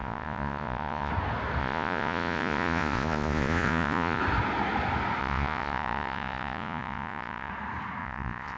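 A car passing by on the road: its engine and tyre noise swells to a peak about three and a half seconds in, then slowly fades away.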